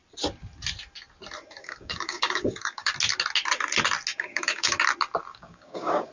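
Aerosol can of high-heat spray paint being shaken, its mixing ball rattling in a quick run of clicks, about three a second at its busiest in the middle of the stretch.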